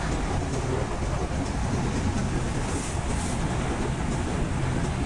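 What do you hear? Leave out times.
Passenger train running at speed, heard from on board: a loud, steady rumble and rushing noise of the moving coaches.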